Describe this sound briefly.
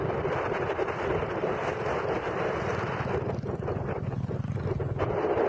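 Motorcycle engine running under way, with a low pulsing beat under a loud rush of wind on the microphone.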